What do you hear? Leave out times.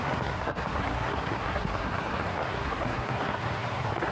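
Steady rain falling on stone and grass: an even, continuous patter and hiss.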